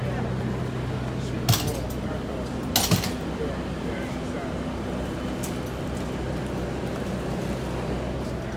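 Inside a 2012 New Flyer C40LF CNG city bus: the natural-gas engine drones steadily under the cabin noise, with two sharp knocks about two and three seconds in.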